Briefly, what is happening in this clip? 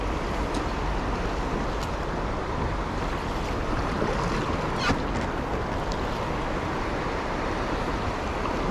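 Fast river rapids rushing around a kayak.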